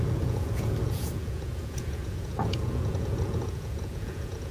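A few faint, light clicks and ticks of small metal parts of a disassembled DPX HEST/F titanium framelock folding knife being handled and fitted by hand. The loudest click comes about two and a half seconds in.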